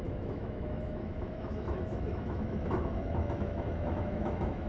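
Keikyu 600 series electric train heard from inside the passenger car while running: a steady wheel-on-rail rumble with the whine of its Toyo GTO-VVVF traction drive, the whine climbing slightly early on and then holding.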